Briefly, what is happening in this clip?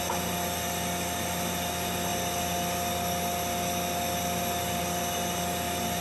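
Mazak Integrex 300-IIIS CNC lathe running under power.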